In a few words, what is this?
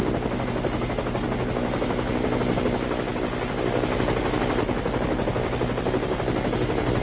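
drone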